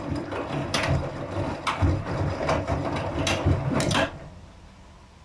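Whirlpool FSCR90425 front-loading washing machine tumbling a wet wash load: water splashing and the laundry dropping with soft thuds, several times over a few seconds. The sound stops short about three-quarters of the way in as the drum comes to rest.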